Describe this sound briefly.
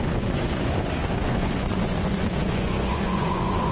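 Racing kart engine running hard, its pitch rising and falling again and again as the throttle opens and closes.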